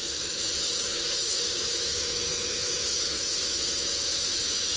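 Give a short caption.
Compressed-air paint spray gun hissing steadily while spraying paint onto a car bonnet, with a faint steady hum beneath from the spray booth's ventilation.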